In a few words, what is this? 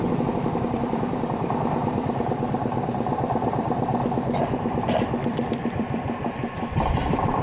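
boat engine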